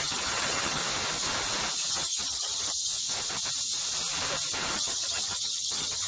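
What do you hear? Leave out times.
Steady, loud hiss of recording noise.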